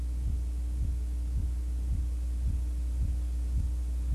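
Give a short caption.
Steady low electrical hum on an old videotape's audio track.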